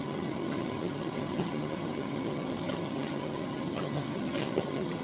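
A steady mechanical rumble with a hiss, with a few faint light knocks.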